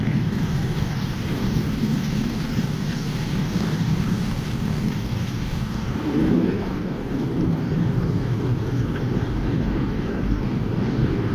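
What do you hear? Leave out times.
Automatic tunnel car wash machinery running, heard from inside the car's cabin.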